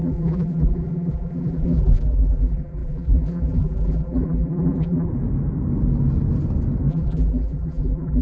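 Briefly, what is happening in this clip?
Inside a moving car's cabin: a steady low rumble of engine and road noise as the car drives along a street.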